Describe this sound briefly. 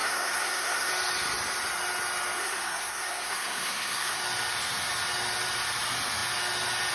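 Corded electric drill spinning a wire wheel brush against the rusted steel top of a Blackstone griddle, scrubbing the rust down to bare metal. A steady motor whine runs over a scratchy, hissing brushing sound.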